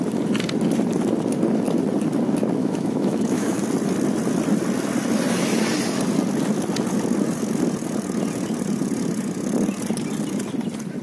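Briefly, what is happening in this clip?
Steady rushing wind and road noise from a bicycle riding along an asphalt road.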